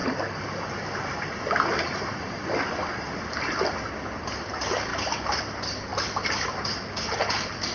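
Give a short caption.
Hot spring water running and trickling in a rock-lined open-air bath.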